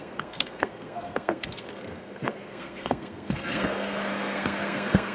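Knocks and scuffs of shoes and hands on a metal RV ladder during the climb. About three and a half seconds in, the steady hum and whoosh of a neighbouring RV's rooftop air conditioner comes up louder as the roof is reached.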